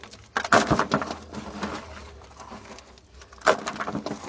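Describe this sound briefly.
Digging by hand in rocky, gravelly soil.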